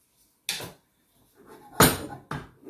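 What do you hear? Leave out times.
Kitchenware knocking and clattering as a wooden spoon is worked in a pot of rice: a few sharp knocks.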